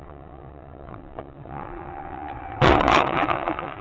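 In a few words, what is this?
car crash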